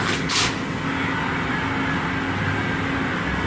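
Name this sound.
wiping rag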